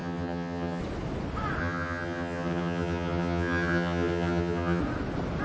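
Crows cawing, a handful of short calls spaced a second or two apart, over steady outdoor background noise.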